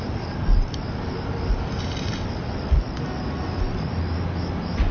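Night ambience of crickets chirping steadily over a low rumble, with a few dull low thumps about a second in, at three seconds and at five seconds.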